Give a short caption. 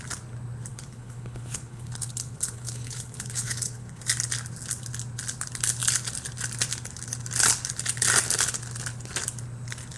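Plastic Topps Platinum football card-pack wrappers being torn open and crinkled in the hands, in irregular bursts of crackling, over a steady low hum.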